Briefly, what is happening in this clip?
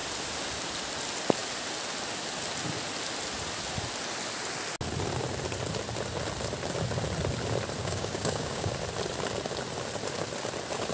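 Heavy tropical rain falling steadily, with scattered sharp drips.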